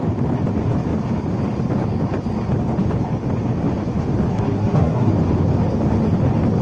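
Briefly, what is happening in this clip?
Sundarban Express passenger train running at speed, heard on board: a loud, steady noise of its wheels running on the rails.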